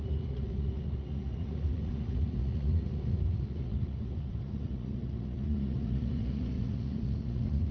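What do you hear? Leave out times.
Inside an ADL Enviro200 MMC single-deck bus on the move: the engine and drivetrain run with a steady low rumble and road noise, and humming tones fade in and out several times.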